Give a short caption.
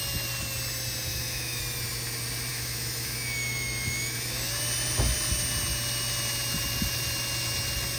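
Power drill spinning a counterbore tool, cutting a chamfer into a drilled-out bolt hole in the aluminium EJ25 engine block.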